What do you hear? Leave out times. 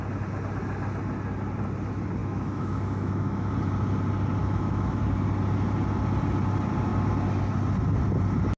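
Steady low drone of a vibratory pile-driving rig: a ThyssenKrupp MS-10 vibratory hammer and its diesel power unit running.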